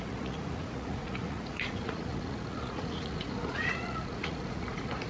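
Domestic cat meowing faintly a few times in the background, short gliding calls that the owner takes as a sign of hunger. A single light click sounds about one and a half seconds in.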